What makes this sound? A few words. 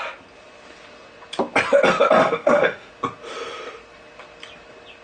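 cough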